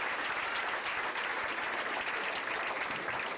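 Comedy club audience applauding steadily, welcoming a comedian to the stage.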